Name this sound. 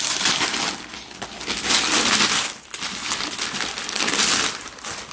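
wrapping paper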